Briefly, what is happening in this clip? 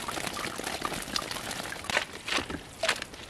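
Water trickling and splashing.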